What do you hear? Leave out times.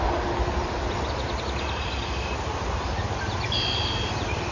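Wind rumbling on the microphone.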